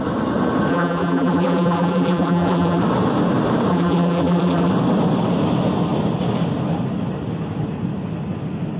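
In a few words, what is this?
vehicle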